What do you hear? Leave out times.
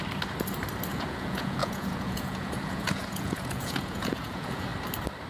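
Steady background noise with a low hum, broken by scattered short slaps and knocks as a ball is passed and caught and feet move on a hard court.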